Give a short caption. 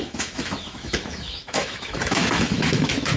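Cassava roots being tossed onto a pile, knocking against one another in irregular clattering thuds.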